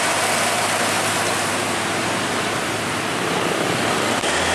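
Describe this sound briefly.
Diesel engines of heavily loaded Hino three-axle trucks pulling up an uphill bend one after another.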